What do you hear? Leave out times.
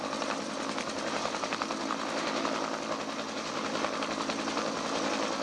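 UH-1 Huey helicopter hovering, its two-blade rotor and turbine engine making a steady drone.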